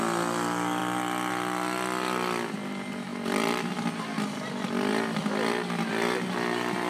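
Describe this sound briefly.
High-wire motorcycle engine running at low throttle, its pitch slowly sagging and recovering.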